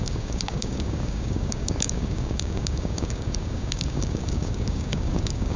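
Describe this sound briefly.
Wood campfire crackling.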